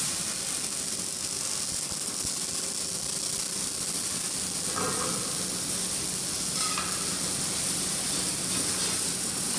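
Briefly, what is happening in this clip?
Robotic wire-fed (MIG) welding arc crackling and sizzling steadily.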